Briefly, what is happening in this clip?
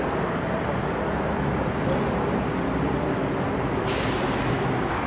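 Steady road traffic noise.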